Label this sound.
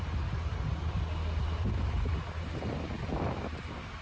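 truck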